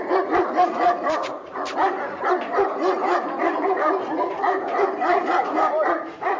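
Pakistani Bully Kutta dogs barking loudly in rapid, overlapping barks that start suddenly, with a brief lull near the end.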